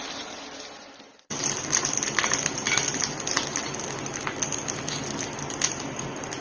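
Hot cooking oil sizzling in a frying pan, with many small crackling pops. The sizzle starts abruptly about one and a half seconds in, after a short fade to quiet.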